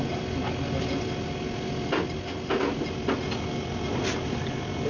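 Soft copper tubing being handled and routed around an AC compressor and condenser, knocking against the metal unit about four times over a couple of seconds.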